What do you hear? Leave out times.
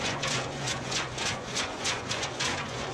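A handful of angular stones and acetone rattling and sloshing inside a rusty steel gas tank as it is shaken back and forth by hand to scour out the rust.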